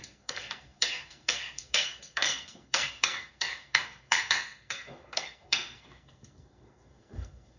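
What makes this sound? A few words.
spoon and dish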